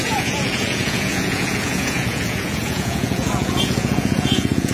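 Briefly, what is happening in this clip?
Street sound of a group walking.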